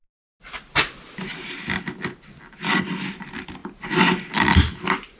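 A 3D-printed PLA part being worked loose and lifted off a 3D printer's build plate by hand: irregular scraping and rubbing with a few sharp clicks, the loudest a little under five seconds in.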